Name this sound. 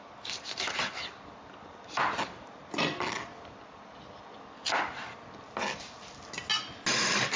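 food chopper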